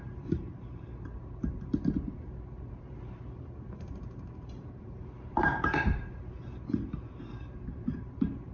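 Measuring cup scooping flour from a ceramic canister and tipping it into a stainless steel mixing bowl: scattered light clicks and knocks, with a louder clatter about five and a half seconds in.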